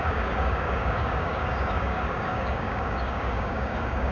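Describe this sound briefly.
Distant freight train of container wagons rolling away along the line, a steady rumble and wheel-on-rail noise slowly fading. Faint bird chirps sound above it.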